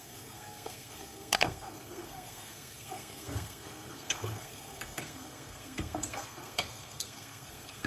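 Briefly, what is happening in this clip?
Steak sizzling in a non-stick frying pan on a gas hob, with many sharp, irregular clicks and scrapes of a metal utensil against the pan as the fat is trimmed off.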